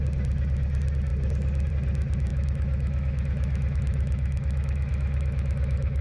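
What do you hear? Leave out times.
Vehicle engine running steadily while driving.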